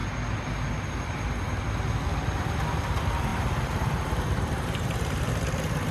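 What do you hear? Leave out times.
Road traffic noise: a steady low rumble.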